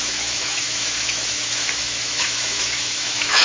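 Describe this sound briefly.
Meat frying with a steady sizzle.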